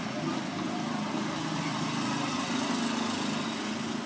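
A motor running steadily: an even, unbroken hum with a constant tone in it.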